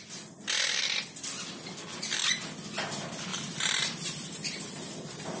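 Monk parakeet giving short, harsh calls, about four of them. The first, about a second in, is the longest and loudest.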